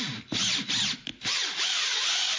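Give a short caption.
Cordless drill motor whining as it drives a thread tap, cutting threads into 3D-printed plastic.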